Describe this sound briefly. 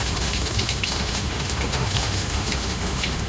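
Steady rain falling, with a scatter of sharp drops and drips.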